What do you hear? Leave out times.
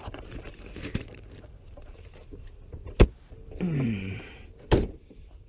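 Gear being shifted around inside a car.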